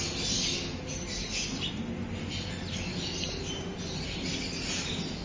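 Continuous high-pitched chirping of insects and birds in the background.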